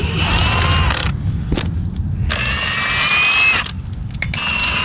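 Cordless impact wrench loosening a car's wheel lug nuts, hammering in three bursts with a whining motor that rises in pitch during the second burst. A sharp click comes between the first two bursts.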